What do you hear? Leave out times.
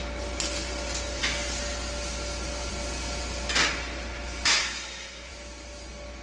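Steel workpieces clanking a few times as they are handled on a welding bench.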